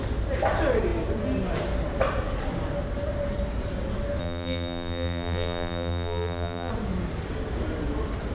Cramped elevator
Escalators en de elevator (030) at the shops in the Pathé Spuiplein building. Elevators are interesting places where people are involuntary cramped together. Very unnatural.
Recorded as part of The Hague Sound City for State-X/Newforms 2010.
The Hague, The Netherlands